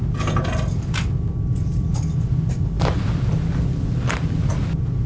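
A bunch of keys on a keyring clip jingling and clinking as hands handle them, in a few short rattles and single clinks, over a low steady hum.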